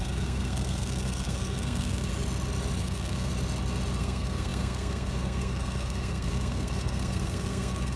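Engine-driven welding machine running at a steady hum, with the even crackling hiss of a stick-welding arc being run on the pipe joint.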